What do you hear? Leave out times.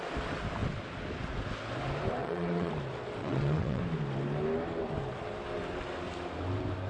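A riverboat's outboard motor running under water rush and wind buffeting on the microphone.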